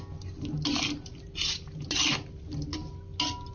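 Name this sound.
spatula and wok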